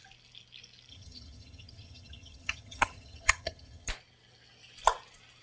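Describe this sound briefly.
Halibut fillets sizzling in butter in a frying pan.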